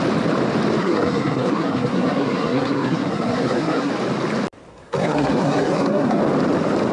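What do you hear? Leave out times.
Loud, steady rush of ocean surf and wind.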